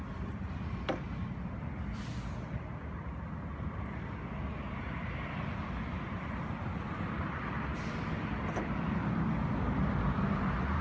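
Steady rumble of road traffic, growing louder near the end as a vehicle draws closer. A sharp click comes about a second in, and two short hisses stand out over the rumble.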